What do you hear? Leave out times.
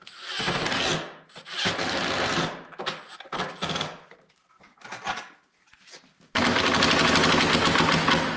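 Makita 18V cordless impact driver driving screws into a wooden frame joint.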